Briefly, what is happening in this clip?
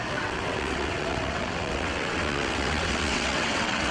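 Street noise of passing road traffic, with voices murmuring underneath.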